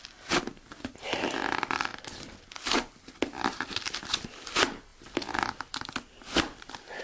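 A dull pocket knife sawing through a corrugated cardboard shipping box: scraping, tearing cardboard, with a few sharp clicks in between as the blade struggles to cut.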